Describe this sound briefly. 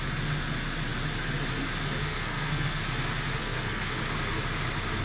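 Car driving: steady tyre and road noise with a low engine hum, unchanging throughout.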